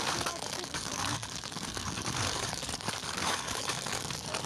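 Scooter ride noise: wind buffeting the microphone over the sound of the scooter rolling on pavement, loud and steady.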